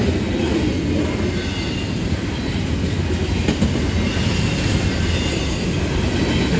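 Double-stack intermodal freight train rolling past: a steady rumble and clatter of well-car wheels on the rails, with faint wheel squeal. A louder pitched squeal starts near the end and falls slightly in pitch.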